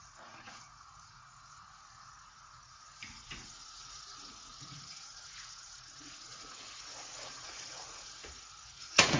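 Sugar syrup for zarda boiling hard in a non-stick pan, a steady bubbling sizzle with a few small clicks. About nine seconds in, the spatula knocks once loudly against the pan, and the sound cuts off near the end.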